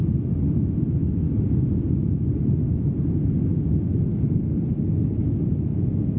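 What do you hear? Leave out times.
Steady low rumble of a Boeing 737 airliner in flight, the engines and rushing air heard inside the passenger cabin.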